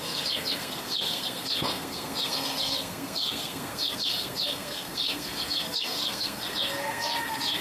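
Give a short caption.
Birds chirping in rapid high chirps that keep on without a break, with a few lower, arching calls now and then.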